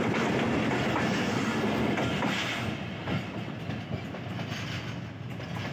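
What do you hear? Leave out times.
Pakistan Railways passenger coaches running past close by, their wheels clicking over the rail joints.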